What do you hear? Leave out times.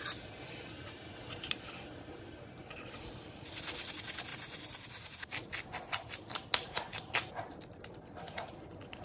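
A knife slicing through a seared tri-tip on a wooden cutting board, with a carving fork and a basting brush working the meat.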